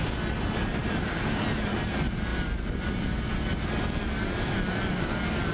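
Loud, steady drone of industrial plant machinery running, a constant low hum with a faint wavering whine above it.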